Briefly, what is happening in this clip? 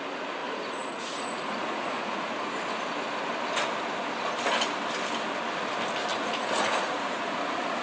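Automated side-loader garbage trucks. First, one truck's diesel engine runs as it drives up, with brief hisses from its air brakes. After a cut, a Heil side-loader's mechanical arm works a recycling cart.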